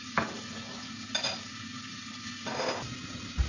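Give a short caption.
A metal spoon stirring a liquid mixture in a ceramic bowl, clinking against the bowl's sides at irregular intervals, over a steady hiss.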